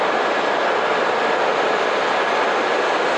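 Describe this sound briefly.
JR Hokkaido H5 series Shinkansen train rolling past along the platform: a loud, steady rush of wheels and running gear that holds even.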